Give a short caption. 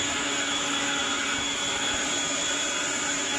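Handheld leaf blower running steadily at full speed with a high whine, blowing dirt and clods of dried mud across a concrete floor.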